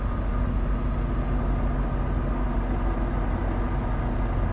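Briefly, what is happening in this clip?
Semi truck's diesel engine running steadily.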